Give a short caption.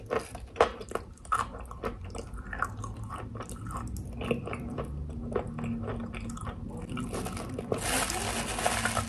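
Chalk being bitten and chewed close to the microphone.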